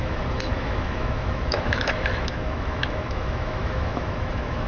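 Steady low background rumble with a few light clicks and taps from handling plastic model kit parts and glue during assembly.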